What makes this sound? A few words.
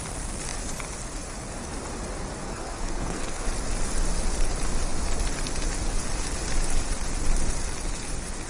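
wind noise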